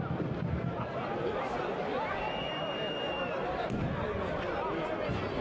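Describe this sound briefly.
Rink ambience at an outdoor bandy match: many distant voices of spectators and players, with scattered knocks from sticks and ball on the ice.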